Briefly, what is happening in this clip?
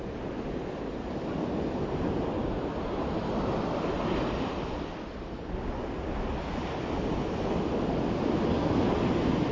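Ocean surf breaking on a sandy beach.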